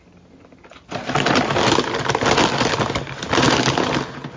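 A McDonald's paper takeout bag rustling and crinkling as it is handled and searched through, starting about half a second in.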